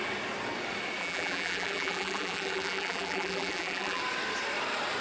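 Steady whir of a battery-powered plush ride-on animal's electric drive as it rolls along a mall floor, over the steady hum of the shopping mall.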